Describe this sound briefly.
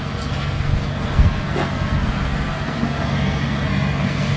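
Steady low mechanical hum of a motor running.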